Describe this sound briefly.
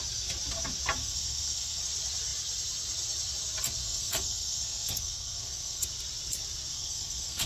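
Steady insect buzz with about a dozen sharp clicks and knocks scattered through it as a frying pan is lifted and set back on a portable gas camp stove.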